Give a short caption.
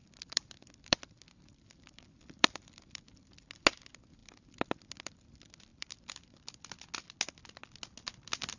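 Campfire of split dry spruce crackling, with irregular sharp snaps and pops over a low steady hiss.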